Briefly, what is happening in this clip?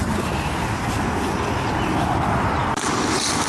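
Steady low rumble on a phone microphone.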